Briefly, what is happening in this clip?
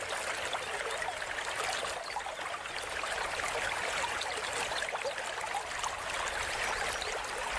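Small waterfall pouring over rock into a plunge pool.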